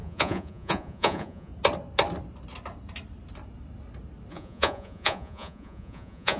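Metal-on-metal clicks and taps of hand tools and bolts working on a truck's front upper control arm mounts: sharp, irregular clicks, two or three a second, with a pause of about a second and a half in the middle.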